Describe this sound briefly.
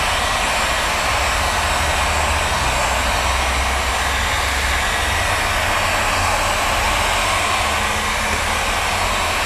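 Electric heat gun running steadily, a constant airy rush over a low hum, as it heats the headlight to soften the glue holding the lens.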